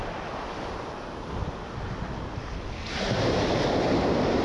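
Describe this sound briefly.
Sea surf breaking on the shore, with wind buffeting the microphone.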